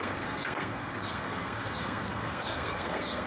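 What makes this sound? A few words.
whistling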